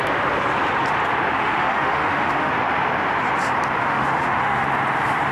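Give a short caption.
Steady rushing noise with a continuous low hum underneath, typical of distant road traffic.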